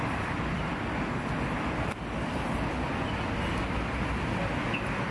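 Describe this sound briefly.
Steady hum of road traffic, with no single vehicle standing out.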